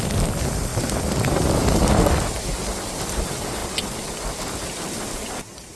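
Heavy rain falling steadily on pavement and grass, under a low rumble of thunder that swells to its loudest about two seconds in and slowly dies away. The sound drops suddenly to a quieter rain near the end.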